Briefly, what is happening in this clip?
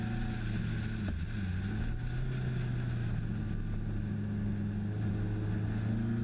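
Suzuki GSX1250FA's inline-four engine running on the move.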